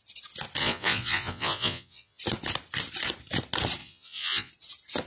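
Tarot deck being shuffled by hand: quick, irregular flicks and slaps of cards in clusters, with short pauses between them.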